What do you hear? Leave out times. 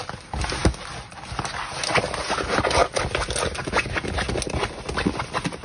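Crinkling and rustling of a rolled diamond painting canvas and its plastic cover being handled.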